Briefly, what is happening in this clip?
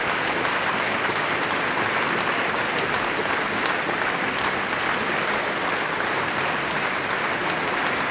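Concert audience applauding steadily, a dense even clapping that neither builds nor dies away.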